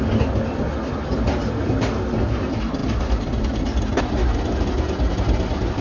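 Hydraulic press's pump running with a steady, loud rumble and a low hum, with a few faint clicks over it.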